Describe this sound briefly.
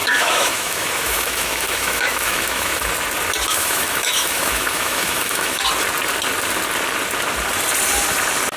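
Vegetables and pork offal sizzling in a hot wok as they are stir-fried, with a metal ladle and spatula knocking and scraping against the pan several times.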